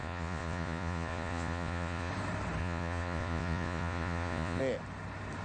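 Heavy diesel machinery running steadily at a loading site, from the hydraulic excavator and the trucks beside it, with a low steady hum. The noise drops about four and a half seconds in.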